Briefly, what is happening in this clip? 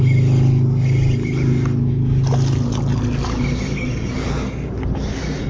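1000-size Shimano spinning reel cranked steadily, its gears whirring.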